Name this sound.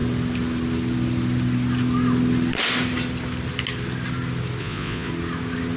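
pellet revolver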